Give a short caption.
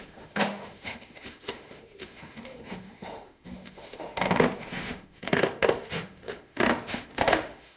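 Cardboard boxes being cut with scissors and handled: irregular snips, scrapes and rustles of cardboard on and off.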